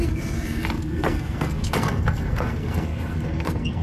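Sneakers stepping and shuffling on wooden dock boards, a few irregular knocks, over a steady low rumble.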